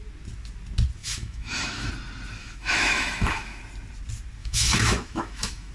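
Paper and card being handled and slid over a cutting mat: several short rustles and scrapes, the loudest about four and a half seconds in.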